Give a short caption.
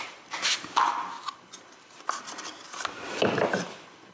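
A wooden matryoshka doll being twisted and pulled open: the two wooden halves rub and scrape at the joint.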